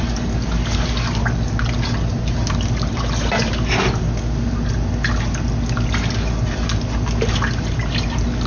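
Wooden spoon stirring thin broth in an enameled cast-iron pot: soft liquid sloshing and dripping with faint light clicks of the spoon, a couple of them a little louder about three and a half seconds in.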